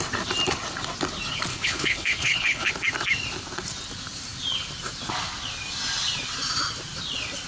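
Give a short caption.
A dog digging and scratching at loose soil and roots with its front paws, in quick runs of strokes.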